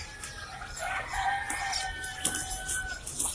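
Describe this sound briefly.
Many day-old chicks peeping together, with sharp knocks of plastic crates and baskets being handled.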